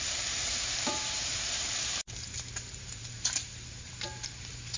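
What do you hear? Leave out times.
Bacon sizzling in hot grease in a cast iron skillet, with metal tongs clicking as the strips are turned and lifted out.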